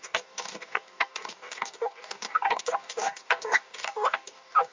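Small glass hot-sauce bottles with plastic caps being set down on a table one after another, clinking against the table and each other in quick irregular clicks, with a few short squeaks.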